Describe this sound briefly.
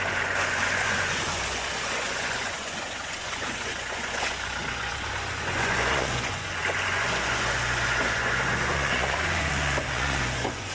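Land Rover Defender 90 engine running under load as it crawls through deep muddy ruts, revving up and down again and again with the throttle.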